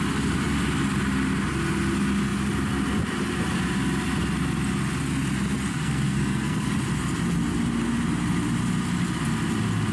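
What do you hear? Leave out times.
Engine of a tracked rice-hauling carrier running steadily under load as it crawls across a rice field.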